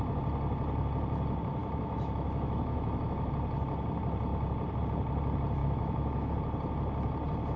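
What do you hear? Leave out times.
Caterpillar C9 diesel engine of a 2004 Neoplan AN459 articulated bus running steadily, heard inside the cabin from the rear seats. A steady high whine sits over the engine.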